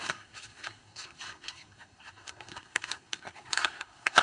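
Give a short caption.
Foam tube padding and packaging being handled and pulled off a new bike: scattered short clicks and rustles.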